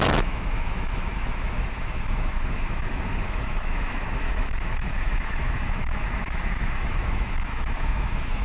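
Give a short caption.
Steady low rumble of road noise inside a moving car.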